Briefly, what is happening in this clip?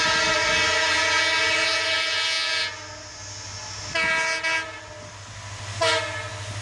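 EMD WDG4 diesel locomotive sounding its multi-tone horn as it approaches.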